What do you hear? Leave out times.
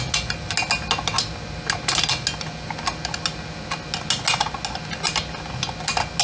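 Scattered light metal clicks, clinks and knocks as a chainsaw cylinder and its mounting bolts are handled and worked into place on the crankcase, at an irregular pace with a few louder knocks.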